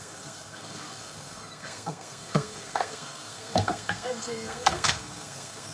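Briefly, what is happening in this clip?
Kitchen clatter.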